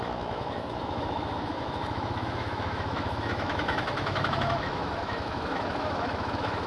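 Royal Enfield Himalayan's single-cylinder engine running steadily at low speed, a continuous low pulsing.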